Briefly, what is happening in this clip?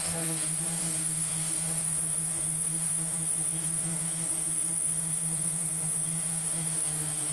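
Small multirotor drone's motors and propellers buzzing steadily in flight, heard from the drone's own camera, with the pitch wavering briefly a few times.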